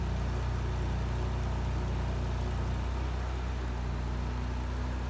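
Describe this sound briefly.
Stick welding on steel oil field pipe: the arc crackling and hissing steadily, over a steady low machine hum.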